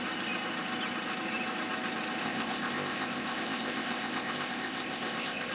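A machine running steadily: a low, even mechanical hum with a faint constant tone above it.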